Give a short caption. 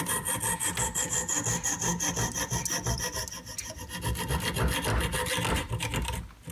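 Small frame saw cutting the protruding wooden wedge and oak shims off at the top of a hammer head held in a vise, in quick, even back-and-forth strokes with a faint ringing from the blade.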